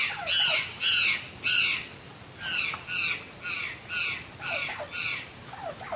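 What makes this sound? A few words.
jay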